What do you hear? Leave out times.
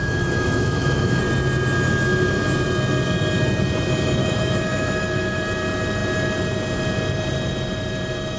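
Helicopter turbine and rotor heard from inside the cabin during takeoff and climb.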